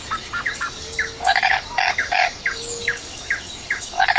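Jungle bird ambience: quick high chirps scattered throughout, with louder rough calls in groups of two or three, about half a second apart, near the middle and again near the end.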